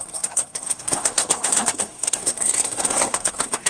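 Domestic tumbler pigeons flapping their wings in a loft, a rapid, irregular clatter of wingbeats as the birds are disturbed by a handler reaching in to catch one.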